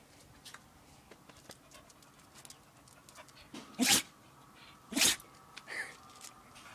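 A spaniel sneezing twice, about a second apart, midway through, then a softer third sneeze just after.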